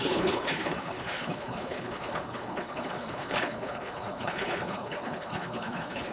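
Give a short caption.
Drill press running while its bit bores holes into a hardwood tiller blank to cut out a sheave slot. The rasping cut into the wood grows louder and fades again as the bit is plunged and raised, over the steady hum of the motor.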